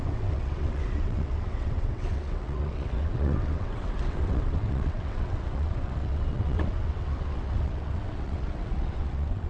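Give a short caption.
Wind buffeting the microphone of an action camera on a moving bicycle: a steady low rumble that swells and eases, over a haze of road and traffic noise.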